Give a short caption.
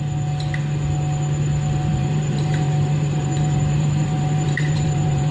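A steady low hum runs throughout, with a few faint light clicks of a metal spoon against a small glass cup as drops of food colour are spooned onto the rice.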